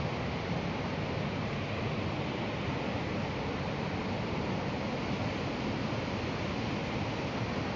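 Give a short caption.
Floodwater from an overflowing lake rushing steadily.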